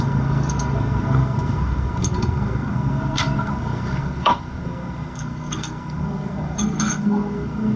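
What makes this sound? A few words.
engine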